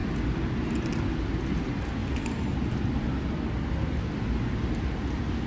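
Steady low outdoor rumble, with a faint motor hum that fades out about a second in, and a few faint small ticks.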